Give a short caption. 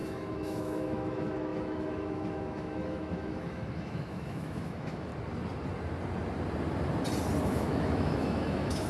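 Amtrak California bilevel passenger train passing close by, sounding its horn.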